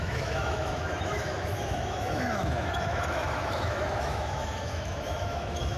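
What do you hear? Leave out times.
Basketball game on a hardwood gym court: the ball bouncing, with the voices of players and spectators carrying around a large echoing hall.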